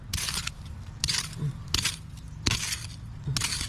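Small hand hoe chopping and scraping into loose, pebbly dirt: five short strokes, roughly one every three-quarters of a second.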